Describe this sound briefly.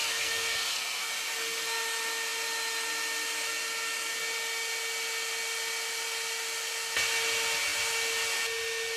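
CNC router spindle running a ball-nose bit on a finishing pass through seasoned mahogany: a steady high whine over a hiss of cutting.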